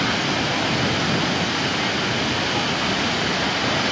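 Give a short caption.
Steady rush of ocean surf breaking on a sandy beach.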